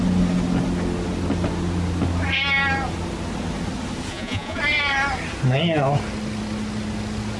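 Domestic cat giving three short meows: one about two and a half seconds in and two close together near the end, the last lower and wavering. These are the little attention-seeking meows he uses to ask for food.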